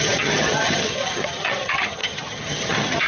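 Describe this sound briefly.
Shami/egg burger frying on a flat iron griddle: a steady oily sizzle, with sharp clicks and knocks scattered through it.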